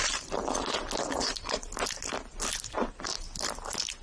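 Close-miked mouth sounds of biting and chewing roasted marshmallow with a caramelised crust: a quick, irregular run of small crackles and wet clicks.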